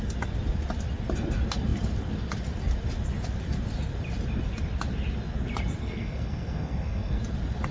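Oak wood fire crackling in the open firebox of an offset barrel smoker: scattered sharp pops and snaps, a few louder ones, over a low steady rumble.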